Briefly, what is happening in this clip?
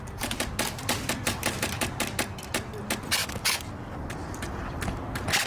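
Airsoft rifles firing: irregular sharp cracks, single shots and quick strings.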